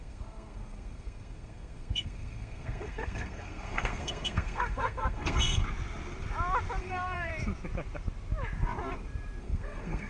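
Four-wheel-drive ute's engine working at crawling speed up a rocky track at a distance, a low steady rumble, with voices calling out over it from about four seconds in.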